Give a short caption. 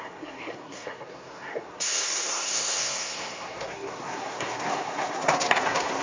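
A MacDonald Johnston MNL front-loader garbage truck on a Mitsubishi FUSO chassis.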